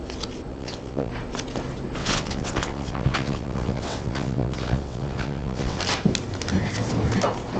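Trading cards handled at close range: a stack of baseball cards flipped through and shuffled between the hands, making soft, irregular clicks and rustles, with the foil pack wrappers rustling near the end.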